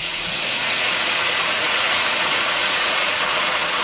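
Marinated chicken drumsticks laid skin-side down into hot oil in a wok, setting off a loud sizzle that starts suddenly and stays steady.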